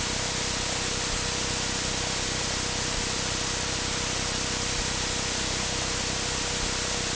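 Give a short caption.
Steady recording hiss with a faint constant electrical hum and no other sounds.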